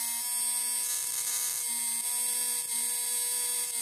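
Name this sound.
inverter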